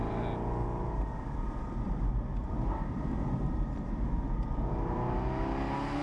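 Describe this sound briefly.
Aston Martin V8 Vantage N400 roadster's V8 engine under way, its note rising and falling with throttle and gear changes.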